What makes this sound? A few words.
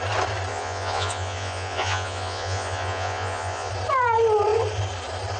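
cat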